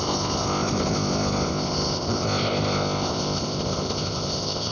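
Stick (arc) welding: the electrode arc crackling and sizzling steadily on steel, over a steady low buzz.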